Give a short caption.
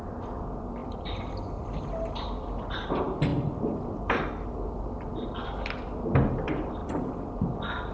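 Room tone in a meeting room.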